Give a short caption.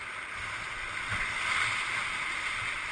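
Whitewater rapids rushing steadily, heard from a kayak running through them, growing louder as the boat goes deeper into the rapid, with occasional splashes.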